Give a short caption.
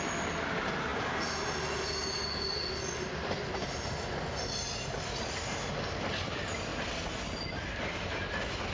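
A Class 66 diesel-hauled coal train of hopper wagons rolling past in a steady rumble and clatter of wheels over the rails.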